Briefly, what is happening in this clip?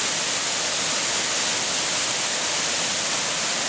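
Steady rush of waterfalls and a cascading creek, water pouring over rock ledges.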